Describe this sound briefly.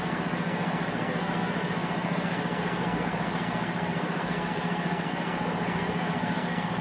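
A boat's engine running steadily, with a low even hum.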